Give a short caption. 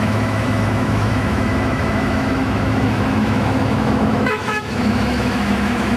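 Heavy diesel trucks and earth-moving machines running, a steady engine hum with the engine note rising and falling as they work.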